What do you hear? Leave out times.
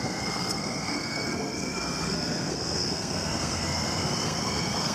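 Rolls-Royce Viper 535 turbojet spooling up.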